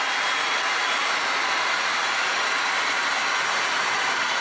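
Heat gun blowing hot air, a loud steady rush from its fan with a faint whine over it, switched off suddenly at the end.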